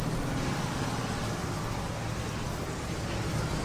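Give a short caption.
Engine running with a steady low rumble.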